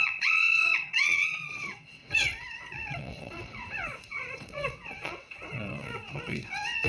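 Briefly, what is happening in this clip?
Newborn German Shorthaired Pointer puppy crying out during tail docking and dewclaw removal.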